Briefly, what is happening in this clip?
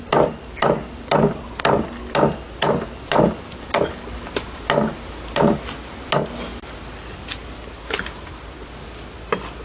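Knife chopping bone-in pork ribs on a wooden chopping board.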